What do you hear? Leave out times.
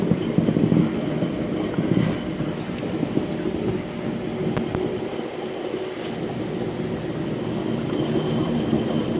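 Steady background hum and water noise of a running reef aquarium's pumps and circulation.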